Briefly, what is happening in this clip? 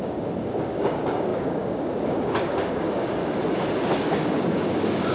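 Hastings-line diesel-electric multiple unit (Class 203) running by on jointed track. A steady engine and wheel rumble grows louder as the train draws near.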